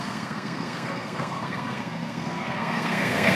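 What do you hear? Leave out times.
Go-kart engines running as the karts circle the track.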